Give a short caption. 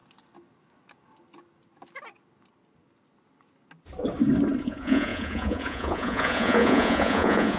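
A few faint ticks and plops as tea-light candles are dropped into the water of a toilet bowl.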